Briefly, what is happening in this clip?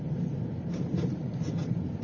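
A car driving along a snow-covered street, with a steady low rumble of engine and tyres.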